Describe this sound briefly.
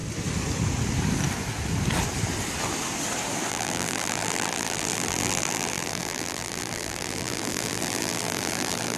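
Small waves washing onto a pebble and shell beach, a steady hiss of surf.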